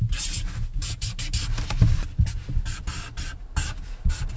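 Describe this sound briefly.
Felt-tip marker writing on a sheet of paper close to the microphone: quick, irregular squeaky strokes as letters are drawn. Low dull bumps from the paper and hands being handled come through alongside.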